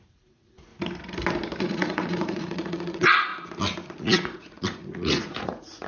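Corgi puppy growling, then yapping in short sharp barks, with one loud bark about three seconds in.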